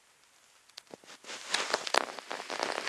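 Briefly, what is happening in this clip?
Close-up rustling and small crackly clicks as a hamster grooms itself on a fabric bed.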